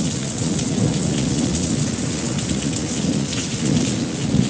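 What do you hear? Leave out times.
Steady rain falling.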